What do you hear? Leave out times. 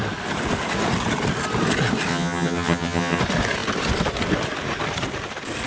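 Plastic sleds sliding fast down a snow trail.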